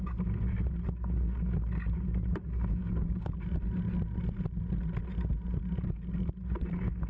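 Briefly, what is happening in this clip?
Mountain bike riding over a wet gravel and rock trail, heard from a camera mounted on the bike: a steady low rumble of tyres on the trail and wind on the microphone, with occasional sharp knocks and rattles from the bike.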